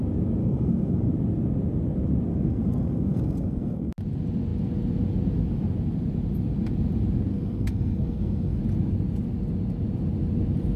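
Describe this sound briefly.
Steady engine and airflow rumble heard inside a jet airliner's cabin near the wing during the takeoff roll and climb-out.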